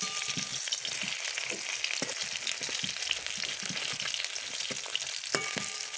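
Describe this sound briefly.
Rohu fish pieces sizzling as they fry in hot oil in a metal kadai, with a metal spatula scraping and clinking against the pan as the pieces are turned.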